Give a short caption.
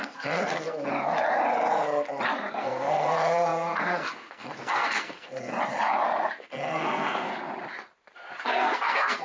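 Two dogs growling in play while tugging on a plush toy between them: long, rough growls broken by brief pauses.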